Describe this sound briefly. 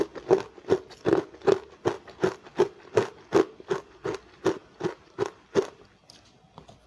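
Hard ice dusted with matcha powder being bitten and chewed close to the microphone.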